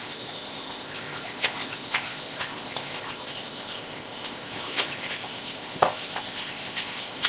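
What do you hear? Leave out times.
Tap water running steadily from a hose faucet and splashing over a red sea bream and a wooden cutting board as the fish is rinsed by hand, with many short taps and splashes as the hands and knife move in the stream.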